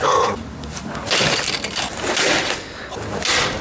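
Axe striking a laptop: a series of sharp, cracking hits about a second apart, the loudest about a second in, as the plastic case breaks.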